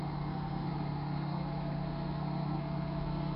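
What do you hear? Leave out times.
Microwave oven running with a steady hum while heating a bottle of water and denture-cleaner tablets on its turntable.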